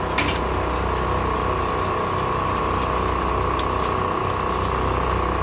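Rollback tow truck's engine idling steadily, with a steady high whine over it and a few light clicks.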